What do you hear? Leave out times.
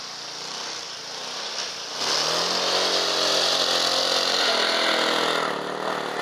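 Leshy 2x2M two-wheel-drive motorcycle's engine running close by.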